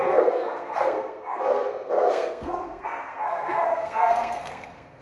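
Dog barking repeatedly in a shelter's kennel hallway, about one or two barks a second, dying down near the end.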